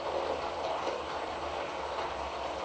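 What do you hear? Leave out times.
Bath taps running, water pouring steadily into a filling bathtub.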